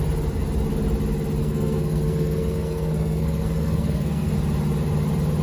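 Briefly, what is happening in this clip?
Oldsmobile Rocket 350 V8 of a 1969 Cutlass running steadily under way, heard from inside the car's cabin, its pitch holding nearly level with only slight rises and dips.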